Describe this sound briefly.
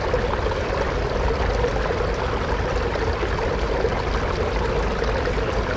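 Water running steadily out of a corrugated metal culvert pipe and trickling over rocks in a shallow channel.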